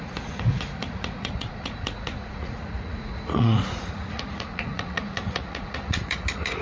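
Rapid, uneven run of sharp mechanical clicks, several a second, as a seized old Mercury outboard distributor is worked by hand on a test rig, with a short grunt about three and a half seconds in.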